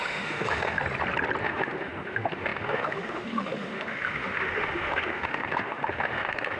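Underwater bubbling and crackling from scuba divers' regulators as they breathe out clouds of bubbles, a steady hiss with many small ticks.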